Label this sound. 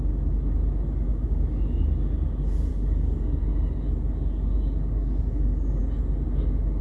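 garbage truck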